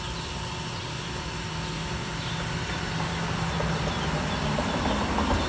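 Low rumble of a vehicle engine running nearby, swelling toward the end, with a few faint high bird chirps.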